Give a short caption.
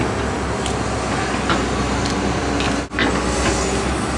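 Tracked hydraulic excavator's diesel engine running steadily, with a few short knocks.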